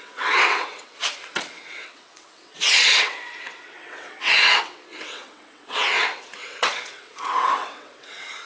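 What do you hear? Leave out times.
A man breathing hard from exertion.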